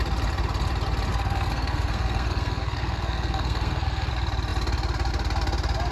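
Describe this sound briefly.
New Holland 3630 tractor's three-cylinder diesel engine running steadily at a low, even speed, with no revving.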